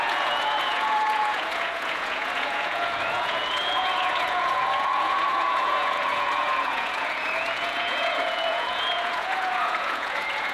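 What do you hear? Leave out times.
Audience applauding.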